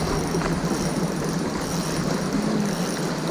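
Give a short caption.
Steady outdoor background noise with no distinct event.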